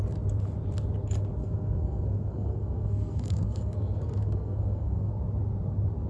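Steady low background rumble, with a few faint clicks and ticks.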